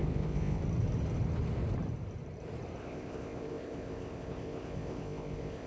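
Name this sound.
ferry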